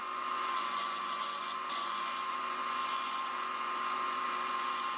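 Wood lathe running with a mesquite vase blank spinning: a steady high whine over a hiss, as a turning tool shaves down the vase's neck.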